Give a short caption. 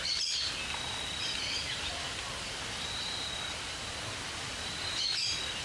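Toco toucan calling.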